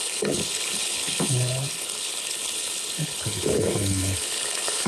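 Sliced Korean sweet potatoes sizzling steadily in hot oil in an electric pan, with a couple of sharp knocks as more slices are tipped in from a bowl.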